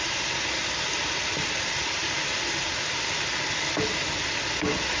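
Chicken strips with green pepper and onion frying in a cast-iron skillet, a steady sizzle. A few light knocks of a wooden spatula against the pan as the meat is stirred, the loudest near the end.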